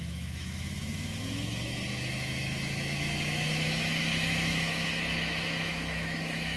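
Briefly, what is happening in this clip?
Motor winch engine revving up to pull a glider into a winch launch.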